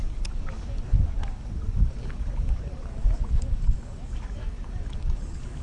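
Wind gusting on the microphone, an uneven low rumble, over small waves lapping at a rocky lakeshore.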